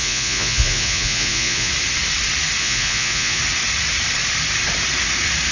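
The baking-soda coating of an L.O.L. Pearl Surprise seashell fizzing as it dissolves in a pot of water: a steady, even hiss.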